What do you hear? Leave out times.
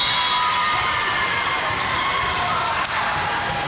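Busy volleyball hall: volleyballs being hit and bouncing on the floor, against a steady babble of many overlapping voices from players and spectators across several courts.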